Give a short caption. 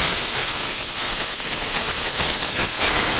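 Aluminium pressure cooker whistling.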